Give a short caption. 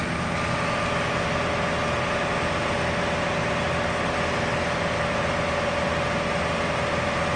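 Light touring aircraft's engine and propeller drone, heard inside the cabin as a steady hum with several held tones.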